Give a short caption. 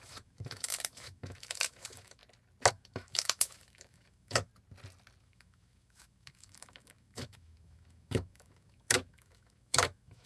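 Thick, glossy slime being poked, squeezed and stretched by hand, giving off irregular sticky clicks and pops.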